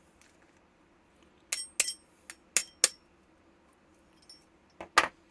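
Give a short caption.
Metal parts of a home-built brass-and-aluminium power cylinder being worked apart by hand.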